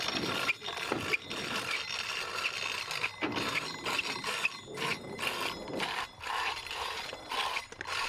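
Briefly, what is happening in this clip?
Steel circular saw blade fitted as a scooter's front wheel, rolling over concrete with a harsh, continuous metallic scraping and grinding that rises and falls unevenly. The blade is loose on its axle because the spacers are smaller than its centre hole, so it wobbles and rubs as it turns.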